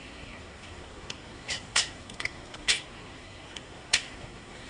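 Sharp clicks and taps of gear being handled at a backpack as a folding saw in its sleeve is pulled out. There are about half a dozen irregular clicks over a quiet background.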